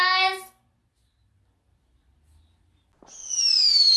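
Fireworks going off, starting suddenly about three seconds in: several falling whistles over a crackling hiss with sharp pops.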